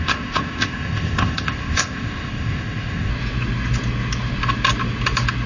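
Light, irregular clicks and taps of small engine parts and hand tools being handled, a few a second, over a steady low hum.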